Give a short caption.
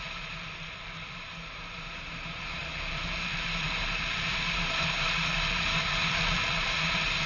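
Motorcycle engine running steadily under way.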